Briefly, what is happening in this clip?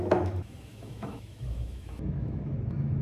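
Small wooden parts of a hand-carved model truck clicking and knocking as they are moved by hand.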